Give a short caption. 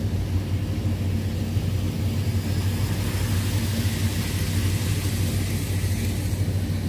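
N-scale model train running on the track: a steady low electrical hum.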